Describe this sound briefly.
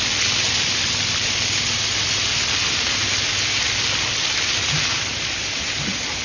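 Plaza ground-jet fountain.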